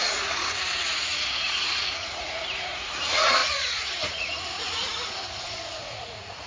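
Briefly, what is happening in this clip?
Associated B5M electric RC buggy lapping a dirt track: its motor whines in quick rising and falling glides with the throttle, over the hiss of tyres on dirt, louder and softer as it passes near and far.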